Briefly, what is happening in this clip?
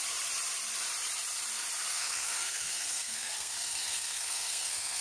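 Two whole chickens sizzling steadily in hot fat as they brown in an enameled cast-iron pot, being turned for even browning.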